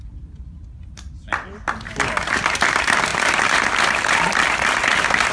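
Audience applauding, starting suddenly about one and a half seconds in and quickly building to loud, dense clapping.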